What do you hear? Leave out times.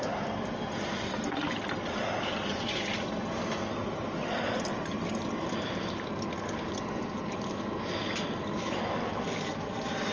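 Fuel draining and dripping from an engine fuel filter bowl into a bucket as the bowl comes off.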